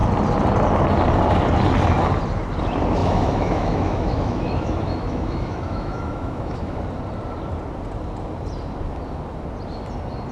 Berlin: Vermessungspunkt Friedel- / Pflügerstraße - Klangvermessung Kreuzkölln ::: 24.05.2011 ::: 10:37